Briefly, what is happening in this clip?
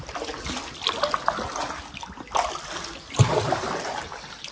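Water trickling and splashing as drops fall from the rock walls into the lake beside a paddled canoe, with irregular short splashes throughout.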